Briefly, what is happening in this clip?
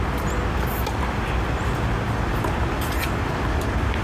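Tennis balls being struck by rackets during a hard-court rally.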